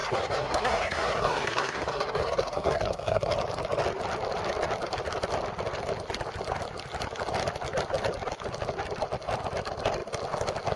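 Waterfall water pounding straight onto the camera and its microphone: a loud, dense, steady rush with countless fine spatters and crackles.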